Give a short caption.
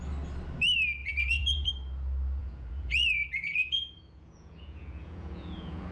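Orange-headed thrush singing.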